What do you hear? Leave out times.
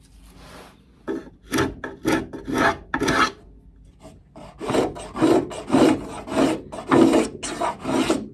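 A small hand-held blade shaving wood in quick, repeated strokes with short pauses, paring down the oversized wooden deck edge of a scale-model kayak to fair it in.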